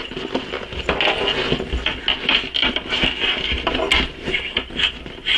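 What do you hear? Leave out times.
Vinyl and fabric rustling and crinkling as a sewn vinyl backpack is pushed and pulled right side out through its lining, with frequent sharp clicks and taps of the bag's metal hardware knocking about.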